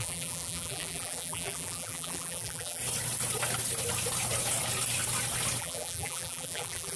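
Water swirling in a homemade vortex fountain's glass cylinder and pouring through the hole in its bottom into the reservoir below: a steady splashing and trickling, with a faint low hum underneath.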